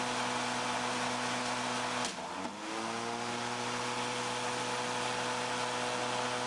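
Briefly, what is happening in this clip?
Corded electric lawnmower's motor and blade spinning up and running with a steady whine.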